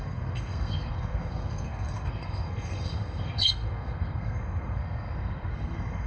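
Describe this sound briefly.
Small birds chirping in short scattered calls.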